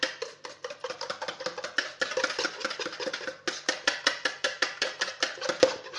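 Wire balloon whisk beating eggs in a mixing bowl, the wires clicking against the bowl in a fast, steady rhythm of about six strokes a second.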